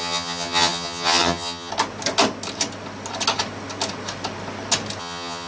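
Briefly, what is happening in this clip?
Scattered, irregular clicks and taps of hands working inside a PC tower case, handling cables and parts while freeing the motherboard.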